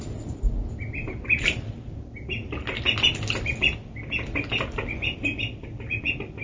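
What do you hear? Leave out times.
Two ducklings peeping in quick runs of short, high chirps while paddling and splashing in shallow bathtub water.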